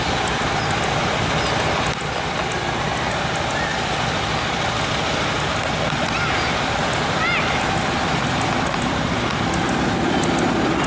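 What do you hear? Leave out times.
Outdoor background noise.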